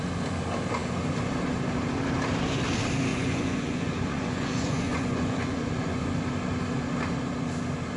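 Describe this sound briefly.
Volvo EC210B LC excavator's diesel engine running steadily under working load while the arm and bucket dig and swing mud. Three brief swells of hiss rise over the engine, and a few short knocks are scattered through it.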